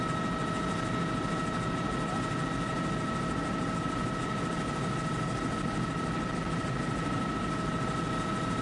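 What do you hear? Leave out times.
Helicopter engine and rotor noise heard from inside the cabin.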